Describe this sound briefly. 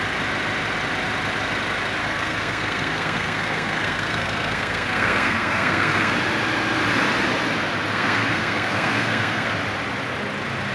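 Diesel engine of a brand-new Buraq B-4100 tractor running steadily, being tried out for how it sounds.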